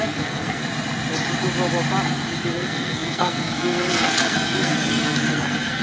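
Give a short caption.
Nissan Patrol Y61 engine running steadily at low revs as the SUV crawls through a deep, water-filled swamp crossing, with people talking over it.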